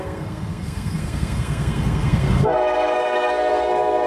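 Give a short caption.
Passing diesel freight trains: locomotive air horns sound in several long blasts.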